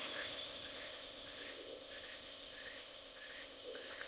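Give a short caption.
Steady high-pitched chorus of forest insects.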